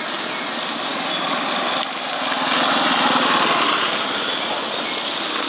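Engine noise that swells about halfway through and then fades, with a sharp click about two seconds in and another near the end.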